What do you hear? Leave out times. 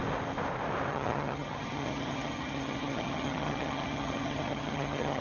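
Small boat's engine running steadily under way, with the rush of water from the wake and wind on the microphone.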